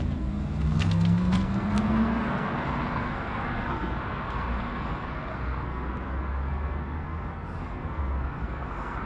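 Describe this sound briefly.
Street traffic going by close at hand: cars pass one after another, their tyre noise swelling and fading several times over a steady low rumble.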